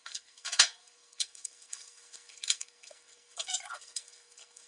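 Potato gnocchi dough handled and kneaded by hand on a granite counter: a dull thump a little under a second in, then scattered soft slaps and rustles of hands pressing the dough. A faint steady hum runs underneath.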